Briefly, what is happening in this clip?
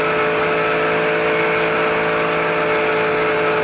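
Radio-controlled helicopter's motor and rotor running steadily in flight, heard up close from a camera mounted on the helicopter: a constant drone with a slight waver in pitch.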